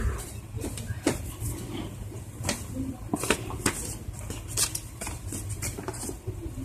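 A sheet of paper being handled, giving faint crisp crackles and rustles at irregular intervals.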